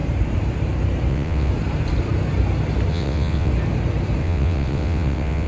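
Steady low engine rumble with an even hiss over it, at a railroad grade crossing.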